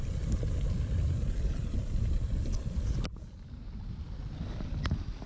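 Wind buffeting the camera microphone as a loud low rumble, which drops off suddenly after a sharp click about three seconds in; another sharp click comes near the end.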